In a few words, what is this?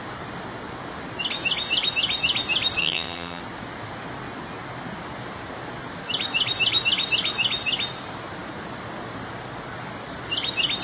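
bird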